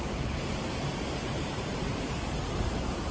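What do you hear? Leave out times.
Dhuandhar Falls, a large river waterfall, rushing: a steady, loud roar of falling and churning water.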